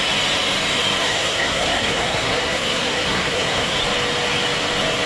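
Steady background hum and hiss of machinery, with a few faint steady tones running through it.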